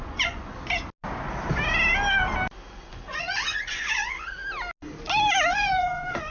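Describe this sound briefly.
Cats meowing.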